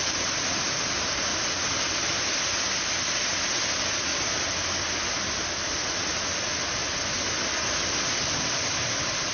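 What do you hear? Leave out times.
Steady hiss of rain and strong wind from a thunderstorm's gust front.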